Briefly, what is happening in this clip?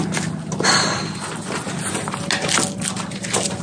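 Scattered rustling and light knocks of handling, with rubber gloves being pulled on and the slab saw's metal hood being touched.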